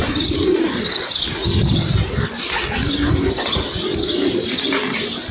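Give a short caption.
Racing pigeons cooing, a series of low repeated coos, with faint high chirps of small birds over them.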